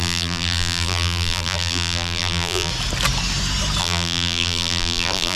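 Light water splashes, drips and small clicks as a gill net is hauled by hand out of the water into a wooden outrigger canoe, over a steady low rumble.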